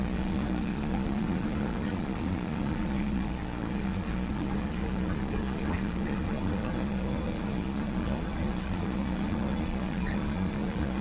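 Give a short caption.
Siemens Siwamat XS 1060 front-loading washing machine between its rinse and spin: a steady pump hum, typical of the drain pump emptying the rinse water, while the drum turns the wet laundry.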